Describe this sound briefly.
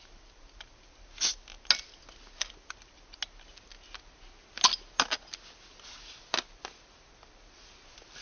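Metal tools clinking on a metal plate and a glass beer bottle being handled as its crown cap is prised off with an opener: a scattered series of sharp clinks and clicks.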